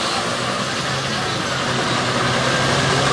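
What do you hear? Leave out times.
Roadside traffic: a heavy vehicle's engine running steadily, with people talking in the background.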